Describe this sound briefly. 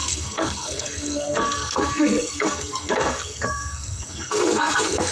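Garlic sizzling in oil in a non-stick frying pan while a wooden spatula stirs it, knocking and scraping against the pan many times.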